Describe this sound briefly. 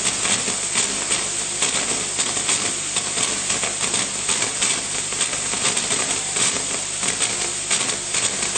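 Gaggia Classic Pro espresso machine steam wand venting steam into a towel: a steady, loud hiss with a crackling sputter, over a faint low steady hum.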